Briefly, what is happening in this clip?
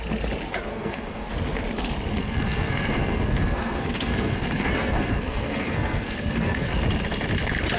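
Mountain bike descending a dirt trail: tyres rolling over dirt and loose rock with the bike rattling, under heavy wind rush on the body-mounted camera's microphone. It grows louder as the speed builds.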